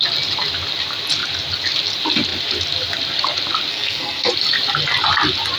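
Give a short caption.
Mezbani daal, a beef and lentil curry, bubbling at a simmer in the pot: irregular small pops and blips over a steady hiss.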